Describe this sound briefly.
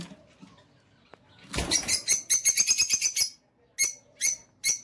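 Lovebirds calling.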